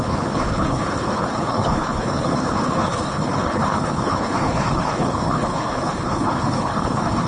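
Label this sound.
gas stove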